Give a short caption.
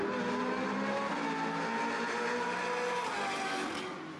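Several supercars, a Ferrari California's V8 among them, drive past at speed on a wet track.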